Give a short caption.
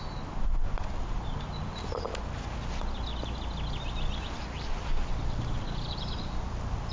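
Putter striking golf balls on a putting green.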